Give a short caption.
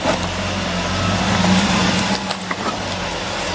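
Ram 2500 pickup's engine running steadily at low speed as the truck crawls over rocks on honeycomb airless tires, with scattered knocks and crunches of stones under the tires.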